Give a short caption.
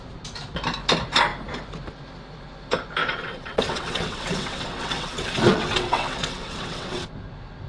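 Kitchen prep sounds at a wooden cutting board: scattered knocks and knife taps on the board.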